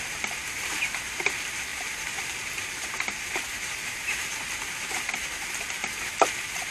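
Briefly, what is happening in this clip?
Rain falling in a garden.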